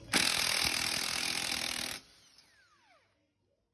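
Milwaukee cordless impact wrench running on a wheel lug nut for about two seconds to loosen it. It is loud while running, then the motor winds down with a falling whine.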